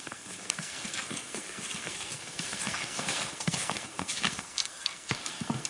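Footsteps of two people in boots on a snow-covered wooden plank boardwalk: a run of short, irregular knocks.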